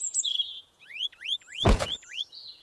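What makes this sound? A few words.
toy objects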